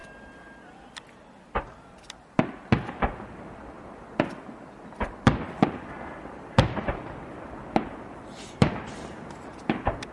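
Aerial firework shells bursting in an irregular run of sharp bangs, well over a dozen in twelve seconds, each trailing off in a short echo.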